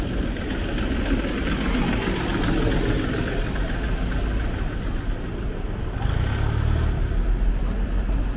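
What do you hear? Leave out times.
City street traffic: motor vehicle engines running, a steady low rumble.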